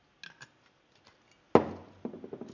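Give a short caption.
Hands handling a foil-wrapped glass vessel: aluminium foil crinkling with scattered clicks and knocks.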